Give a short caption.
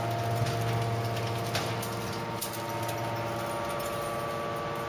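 Enerpat AMB T250 hydraulic baler humming steadily as its ram pushes a compressed bale of steel mattress springs out of the chamber, the spring wire crackling and snapping throughout.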